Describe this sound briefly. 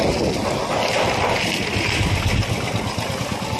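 Outdoor street noise: wind rumbling on the microphone and passing traffic.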